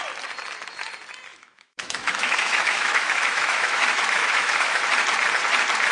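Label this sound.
applause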